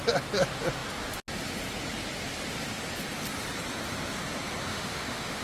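A man laughing briefly, then the steady rushing of a fast-flowing river over rapids.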